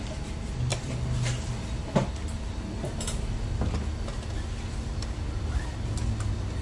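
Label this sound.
handling objects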